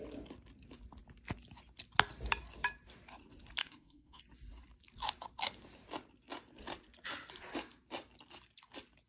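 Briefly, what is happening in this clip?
Someone eating close to the microphone: repeated crisp crunches and wet chewing, as of raw cucumber slices and rice with sardines being bitten and chewed.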